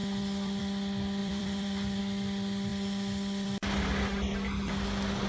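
A steady hum at one constant pitch over a low rumble, breaking off for an instant about three and a half seconds in and then carrying on slightly louder.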